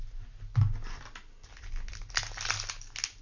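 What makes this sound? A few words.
booster pack wrapper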